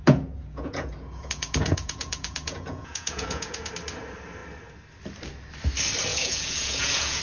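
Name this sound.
water tap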